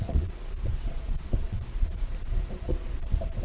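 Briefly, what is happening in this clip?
Low, irregular rumbling and soft thumps picked up by the altar microphone, with a few sharp clicks; no clear speech or singing.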